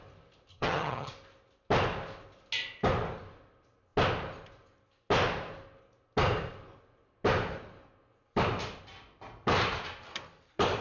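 Loud bangs repeating at a steady pace of about one a second, each a sharp hit that rings out and dies away before the next.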